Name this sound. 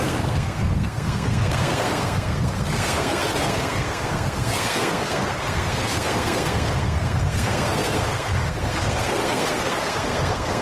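lake waves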